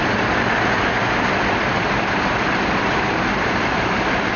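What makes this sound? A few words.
traffic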